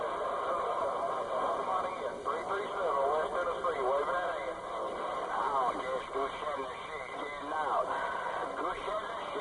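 A CB base radio's speaker receiving on AM: a distant station's voice coming in weak and garbled through steady static, too faint and distorted to make out words.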